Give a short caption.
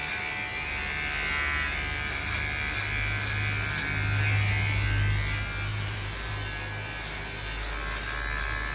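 Cordless electric pet clipper buzzing steadily as it shaves a dog's belly fur, clipping the surgical site for a spay.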